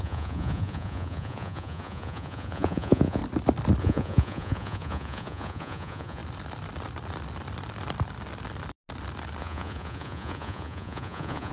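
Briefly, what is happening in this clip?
Heavy rain falling on a flooded street and parked cars, a steady hiss.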